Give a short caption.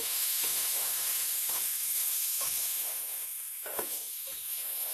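Mutton, onions and ginger-garlic paste sizzling in hot oil in a pan while a wooden spoon stirs and scrapes them.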